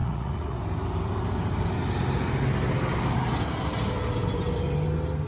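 Road traffic: a steady low engine hum, with a vehicle passing that swells and fades through the middle.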